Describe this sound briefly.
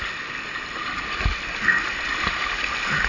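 River water rushing over shallow rapids, heard from a kayak, with a few sharp knocks from paddling and the hull.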